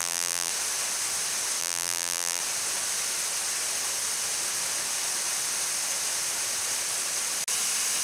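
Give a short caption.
A small waterfall pouring into a pool makes a steady rushing hiss.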